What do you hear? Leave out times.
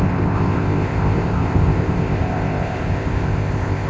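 Steady cabin noise of an Airbus A320neo in descent: a low engine rumble and rushing airflow, heard from inside the cabin.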